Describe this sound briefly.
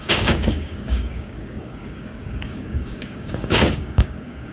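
Nylon pop-up cat tunnel rustling and crinkling in several short bursts as cats paw at it and shove it along the carpet, with a few light taps.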